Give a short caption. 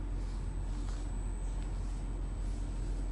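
Steady low hum and rumble of a stationary X60 electric commuter train's onboard equipment, heard from its open doorway, with a faint steady high tone above it.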